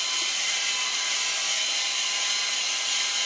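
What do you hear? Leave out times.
Hammer blows on a steel rod, knocking freshly cast aluminium-composite bars out of a metal permanent mould.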